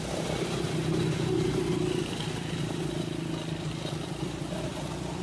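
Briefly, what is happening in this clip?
A motor vehicle engine running steadily.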